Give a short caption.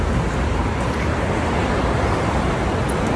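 Steady traffic noise from cars, taxis and buses on a busy city street: an even, unbroken rumble and hiss.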